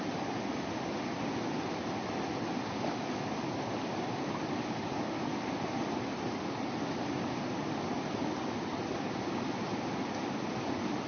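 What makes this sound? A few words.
river water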